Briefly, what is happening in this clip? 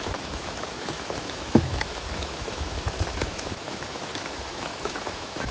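Pinches of dry spice sprinkled by hand onto a heap of chopped onion and walnuts on a wooden board: faint, scattered light pattering of falling grains over a steady background hiss.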